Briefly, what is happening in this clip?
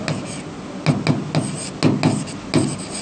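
Chalk writing on a blackboard: a few faint strokes.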